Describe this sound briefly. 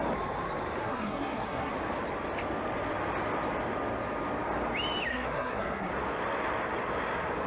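Steady rushing noise of a bicycle ride along a city street: wind and road noise with motor traffic.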